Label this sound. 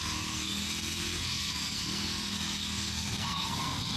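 bird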